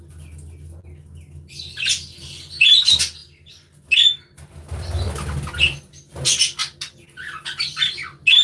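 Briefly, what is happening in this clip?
A flock of budgerigars chirping and chattering in short bursts that come and go.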